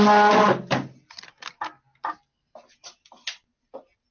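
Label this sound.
human voice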